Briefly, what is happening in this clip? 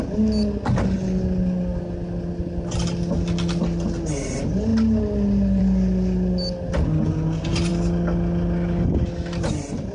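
Tow truck's hydraulic wheel-lift being worked: a steady pump whine that bends and shifts in pitch several times as the controls are moved. Sharp metallic clanks from the lifting arm and frame come at intervals.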